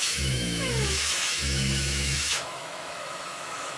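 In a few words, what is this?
vacuum cleaner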